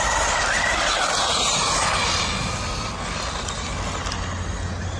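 A 1/16-scale electric RC car on road tyres driving across asphalt, its motor and tyres whirring loudest about a second in, then fading as it moves away.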